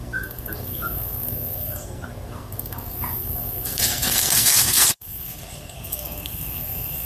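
A few faint high chirps over quiet outdoor background, then a loud crackling rustle for about a second that cuts off abruptly.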